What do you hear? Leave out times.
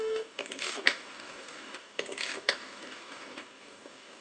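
Rotary dial telephone.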